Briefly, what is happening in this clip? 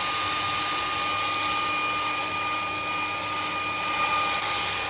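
A few faint clicks.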